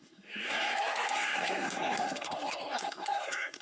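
Several voices shouting together in a sudden outcry. It starts about half a second in and holds for about three seconds as a shot goes in at goal, with a scatter of sharp clicks near the end.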